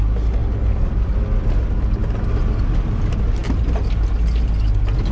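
Mercedes-Benz 711D van's diesel engine running steadily at low speed on a rough dirt track, with scattered knocks and rattles over it.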